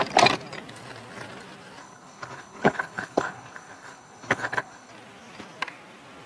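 Small pottery hand tools being handled and knocked together while searching for a scoring tool: two sharp clicks about half a second and just under half a second in, then a few faint scattered clicks.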